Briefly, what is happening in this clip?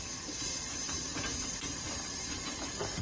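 Steady hiss of water running in through the boiler feed valve as the hydronic heating system refills after a drain-down, with a few light clicks of a braided hose fitting being threaded onto a purge valve.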